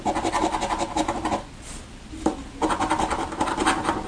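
A coin scratching the coating off a paper scratch card in quick back-and-forth strokes, in two spells: one for about a second and a half, then another starting just under three seconds in.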